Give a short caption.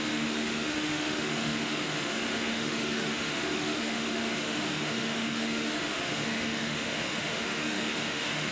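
High-pressure water jets from an automatic car wash's spray nozzles hissing steadily onto a car, over the constant hum of the wash's pump machinery.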